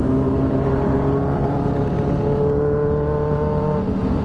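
Kawasaki Ninja H2's supercharged inline-four running at a steady cruising throttle, with wind rushing past the microphone at freeway speed. The engine note rises slightly for a moment and then eases about four seconds in.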